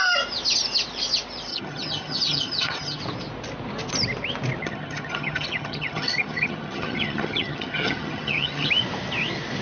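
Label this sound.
rooster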